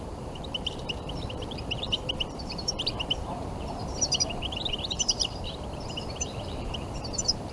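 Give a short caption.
European goldfinches twittering: many quick, high chirps and trills. Lower calls from domestic fowl come in now and then.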